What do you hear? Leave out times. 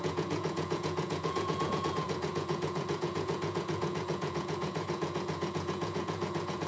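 CNY E900 computerized embroidery machine stitching a design.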